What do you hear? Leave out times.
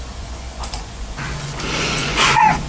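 A few faint computer-mouse clicks in a quiet room.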